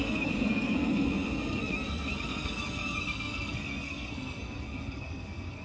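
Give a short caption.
Thameslink Class 700 (Siemens Desiro City) electric multiple unit pulling into the platform and coming to a stand.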